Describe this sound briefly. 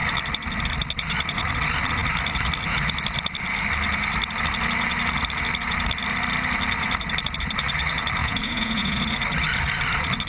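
Radio-controlled car running, heard through a camera mounted on the car: its motor and drivetrain keep rising and falling in pitch as it speeds up and slows.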